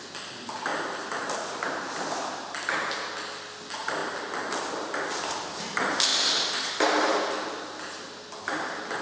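A table tennis rally: the ball cracks off the rubber-faced bats and bounces on the table, a sharp click about every half second to second. The drill is backhand topspin played against backspin.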